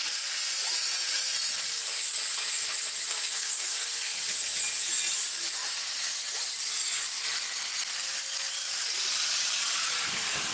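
Electric angle grinder grinding steel, a steady high whine over a gritty hiss, taking the burrs off a freshly cut edge of the steel gate frame. Near the end it is switched off and the whine falls as the disc spins down.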